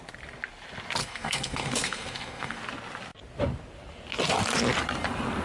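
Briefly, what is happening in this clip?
Car tyre rolling over objects on asphalt one after another: soft jelly candies squashing, plastic clothes pegs cracking.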